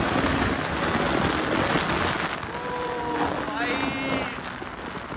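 KTM sport motorcycle's single-cylinder engine under hard acceleration, with heavy wind rush over the microphone. The wind noise is heaviest in the first couple of seconds; after that the engine note comes through and climbs in pitch about four seconds in.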